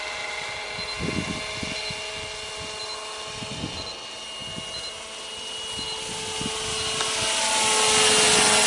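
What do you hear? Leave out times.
Radio-controlled scale MD 530 helicopter flying with a water bucket slung beneath, its rotor and motor giving a steady whine.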